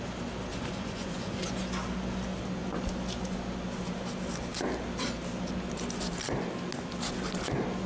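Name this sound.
kitchen knife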